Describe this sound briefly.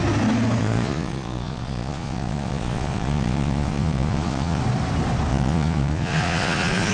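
Pickup truck engines driving past on the street, a low rumble that rises and falls.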